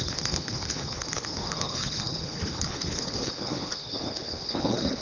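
Wood campfire crackling, with sharp snaps and pops that are thickest in the first few seconds, over a steady high-pitched chorus of night insects.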